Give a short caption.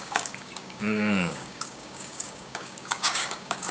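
Close-up eating sounds: chewing curry rice and breaded pork cutlet, with scattered sharp clicks of a plastic spoon against a plastic takeout tray.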